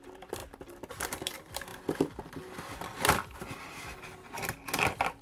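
A cardboard toy box and its clear plastic blister insert being handled and slid apart: irregular rustling, scraping and crinkling of card and plastic, with sharper plastic crackles about three seconds in and again near the end.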